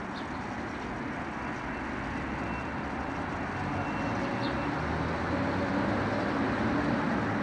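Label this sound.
road traffic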